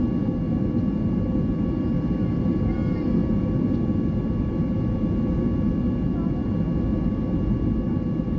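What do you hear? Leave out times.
Inside the cabin of a Boeing 737-800 taxiing: a steady low rumble of its CFM56-7B engines at taxi power and the rolling airframe, with a steady high whine from the engines on top.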